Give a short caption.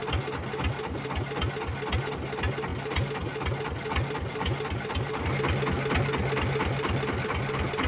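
Small fishing boat's engine running under way, with a steady rapid pulsing beat.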